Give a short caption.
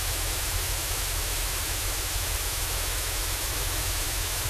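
Loud, steady hiss and static with a low electrical hum underneath, unchanging throughout.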